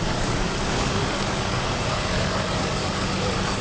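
An engine running steadily at low revs, a low even hum over street noise.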